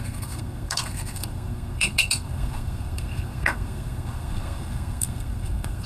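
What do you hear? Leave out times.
Makeup handled over glass dishes: a small metal spatula scraping and crumbling blush powder out of its compact, with plastic makeup tubes and caps clicking.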